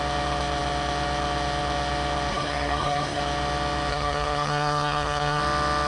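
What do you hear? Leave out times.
Aircraft motor running steadily in flight, heard from on board as a steady hum of several tones.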